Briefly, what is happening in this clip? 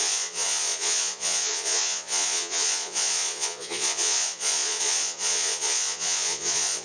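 Large hand saw cutting into a block of soft Bath Stone.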